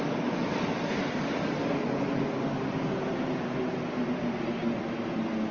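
Inside a rubber-tyred Montreal Metro Azur train as it pulls into a station: a steady rolling rush with a low, even hum underneath, easing slightly near the end.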